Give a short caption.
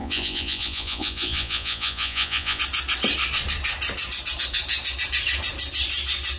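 Budgerigar chicks begging in the nest box.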